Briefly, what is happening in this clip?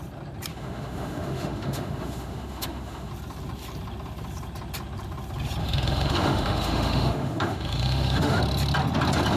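Sonalika DI 750 tractor's diesel engine running steadily.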